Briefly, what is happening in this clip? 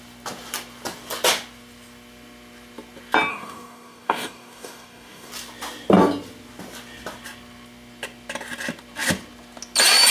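Cordless drill boring holes through a Harley-Davidson V-Rod Muscle rear fender. It runs in three steady bursts.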